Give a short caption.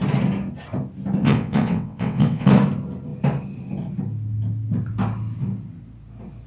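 A hamster scrabbling about in a dish of bathing sand.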